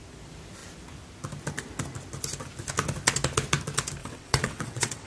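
Typing on the Acer Chromebook Spin 513's laptop keyboard: a quick, uneven run of quiet key clicks that starts about one and a half seconds in and stops shortly before the end.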